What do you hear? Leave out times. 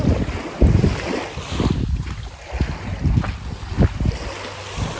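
Wind buffeting the microphone in uneven gusts, over the light wash of calm sea water at the shoreline.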